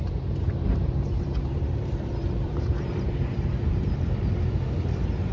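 Steady low rumble of distant fishing-boat engines out on the water, with a faint held hum that fades out about four and a half seconds in.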